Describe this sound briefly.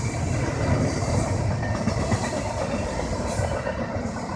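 Double-stack intermodal container train rolling past on steel wheels.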